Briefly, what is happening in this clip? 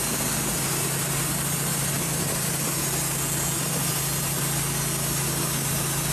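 Wood-Mizer portable bandsaw mill's gasoline engine idling.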